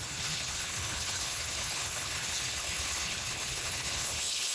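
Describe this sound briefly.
Steam hissing steadily from the front of BR Standard Class 2 2-6-0 steam locomotive 78018, escaping low by the cylinders.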